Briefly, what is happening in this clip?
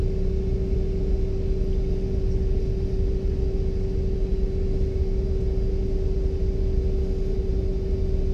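Steady drone inside the cabin of a Bombardier CRJ-700 parked at the gate: a strong constant hum tone over a low rumble and air hiss.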